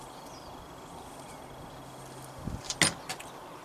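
A dull thump and a sharp click with a few lighter clicks about three seconds in, as a small corroded metal find is set down on a board, over a faint steady hum.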